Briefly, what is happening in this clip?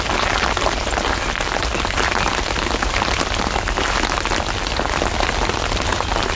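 Rain falling on an umbrella overhead: a steady, dense pattering of many small drop hits.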